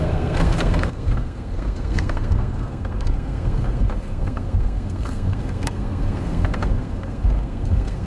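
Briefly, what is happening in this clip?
Steady low rumble of a vehicle's engine and tyres, heard from inside the cab while driving at low speed.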